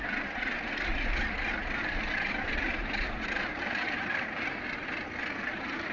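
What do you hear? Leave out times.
A northern gannet colony: many gannets calling at once in a continuous, overlapping din. Gusts of wind buffet the microphone now and then with low rumbles.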